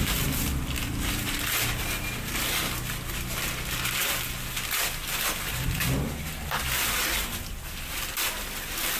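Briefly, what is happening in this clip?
Plastic bags and paper wrapping crinkling and rustling in irregular bursts as they are pulled and torn away by hand, with a few sharper crackles.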